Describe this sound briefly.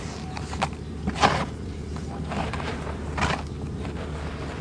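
Hands digging through and crumbling dry red sand-cement chunks in a tub.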